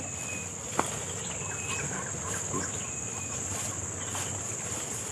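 Insects trilling steadily at a high pitch in tall grass, with a few faint short chirps over it and one soft tap about a second in.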